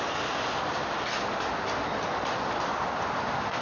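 Steady outdoor background hiss, with a few faint short ticks and a brief faint high chirp about two seconds in.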